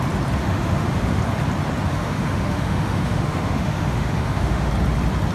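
Steady rain falling, an even hiss without any thunder claps.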